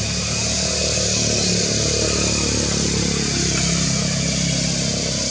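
An engine running steadily, getting a little louder in the middle and easing off again.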